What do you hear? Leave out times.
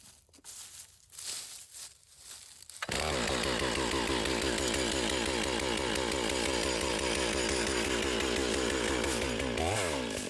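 Stihl MS 661 two-stroke chainsaw running.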